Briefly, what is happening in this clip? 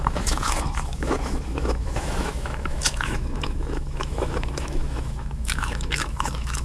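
Close-up crunching and chewing of Cap'n Crunch's Christmas Crunch cereal in milk, in many irregular crackling bites.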